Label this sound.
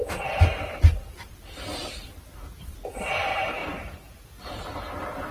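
breathing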